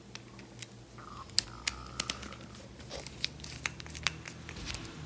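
Small countersunk screw being turned in with a hand screwdriver: faint scattered clicks and scraping of the driver tip and parts being handled, with a brief faint squeak about a second in.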